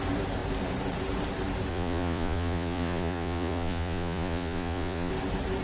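Soft, scattered ticks and rustles of thread and a metal crochet hook being worked by hand, over a faint steady background hum.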